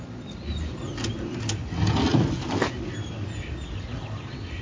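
Songbirds chirping in the background, with a few sharp clicks and a brief scraping rustle about two seconds in, from a speed square and pencil being worked along the edge of a plywood sheet.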